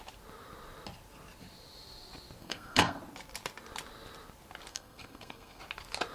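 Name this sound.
tape and paper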